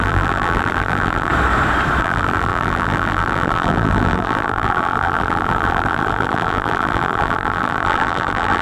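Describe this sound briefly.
Wind rushing over a helmet-mounted camera's microphone as a skydiver flies a parachute canopy down on final approach.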